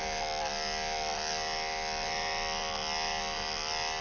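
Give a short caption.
Electric dog grooming clipper with a #5 blade running steadily, a continuous buzz whose pitch wavers slightly as the blade cuts through matted dog hair.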